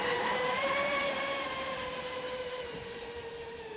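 Battery-powered RC racing catamaran running at speed on a high-rake prop, its electric motor giving a steady whine. The whine rises slightly about a second in, then sinks gradually in pitch and grows fainter as the boat runs away.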